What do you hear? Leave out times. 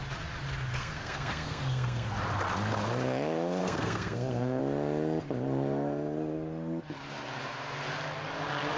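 Several rally cars in turn, driven flat out on a special stage: engines revving hard and dropping back again and again through gear changes and lifts, with tyres scrabbling on a loose, dusty surface.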